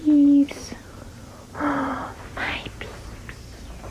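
A person's voice making short, high wordless sounds and breathy whispers: a loud held note just after the start, a shorter quieter one about two seconds in, then a breathy whisper.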